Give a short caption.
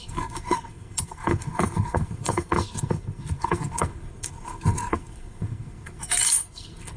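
Scattered knocks, clicks and scraping of a hand-held grinding stone crushing a tomato into chutney paste on a flat stone slab.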